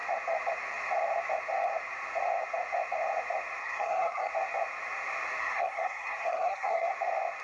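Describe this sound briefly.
The Finningley G0GHK/B 10 GHz beacon's Morse code identification, heard through a Yaesu transceiver's speaker over steady receiver hiss. The keyed tone is rough and smeared rather than clean because the signal arrives by rain scatter off a storm cloud.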